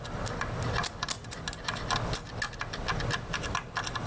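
Irregular crackling snaps, several a second, from electrical arcing where a live wire fed by a 13.8 V, 23 A power supply is held against motherboard components.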